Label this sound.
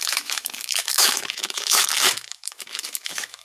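foil wrapper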